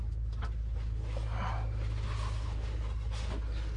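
A steady low rumble, with light handling noises and faint clicks as a shop towel is handled around disconnected hydraulic hose fittings.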